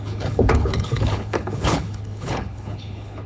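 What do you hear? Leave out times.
Scattered knocks and scrapes of a wooden rim joist being worked into place with a pry bar on top of an ICF wall, over a steady low hum.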